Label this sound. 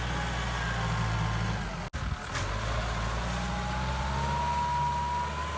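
tractor engine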